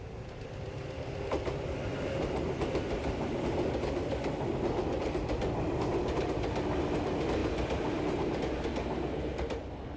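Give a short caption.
Electric train running past on the tracks.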